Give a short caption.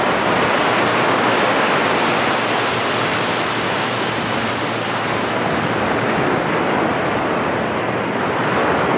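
Ocean surf breaking and washing up a sandy beach.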